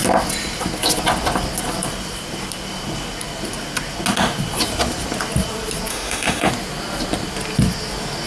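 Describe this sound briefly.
Scattered small clicks and taps of a smartphone's internal plastic and metal parts and a precision screwdriver being handled during reassembly, at irregular intervals, with a few sharper clicks standing out.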